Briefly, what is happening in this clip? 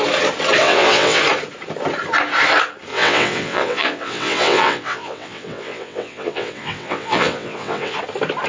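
A crowd of farm animals, chickens and pigs, calling many at once.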